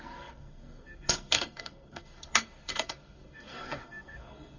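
Sharp clicks and clacks, about half a dozen bunched in the middle, with two short soft rustles, as the strings, frame and clamps of a racket on a badminton stringing machine are handled.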